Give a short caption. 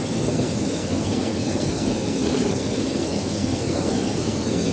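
Steady rush of water pouring out through a small sluice gate and churning into foam around a boat.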